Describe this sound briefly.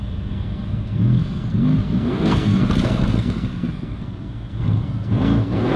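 Mercedes-AMG GT R's twin-turbo V8 with a decatted Fi valved exhaust being revved repeatedly while stationary, each rev rising and falling.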